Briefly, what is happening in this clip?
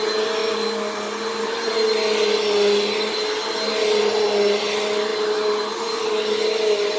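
Bissell PowerForce Compact (model 1520) bagless vacuum cleaner running on carpet.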